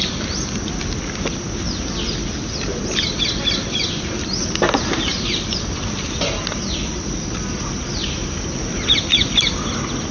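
Birds chirping in short, scattered calls over a steady outdoor background, with a faint high steady whine throughout. One sharp click about four and a half seconds in.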